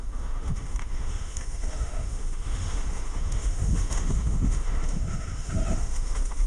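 Wind buffeting the camera's microphone with a steady low rumble as a mountain bike descends a rough dirt and gravel trail at speed, its tyres and frame rattling over the loose surface.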